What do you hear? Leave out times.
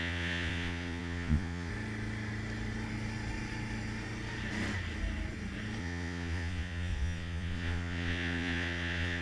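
ATV engine running at a steady, low speed while the machine rolls along a dirt trail.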